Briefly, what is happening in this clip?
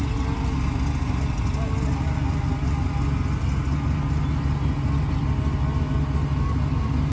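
1964 Chevy II's 406 V8 idling steadily.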